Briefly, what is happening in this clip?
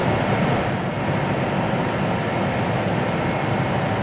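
Steady rumbling, hissing noise of distillery plant.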